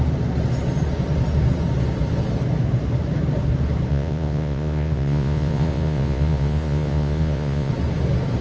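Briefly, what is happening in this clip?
Steady low rumble of a Hanshin Railway electric train running along the line, heard from inside the carriage.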